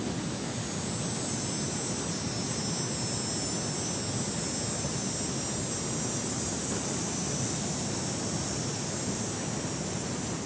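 Cicada buzzing, a steady high-pitched drone that swells about half a second in and eases off a little near the end.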